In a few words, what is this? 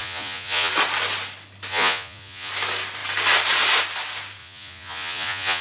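plastic packaging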